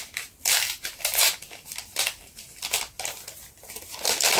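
Paper packaging crinkling and rustling in short, irregular bursts as a small paper packet is handled and opened by hand.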